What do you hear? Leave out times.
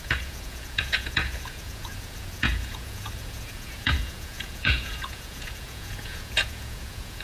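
Basketball bouncing on an asphalt driveway: about ten loud, sharp bounces at uneven intervals, with fainter taps and clicks between them.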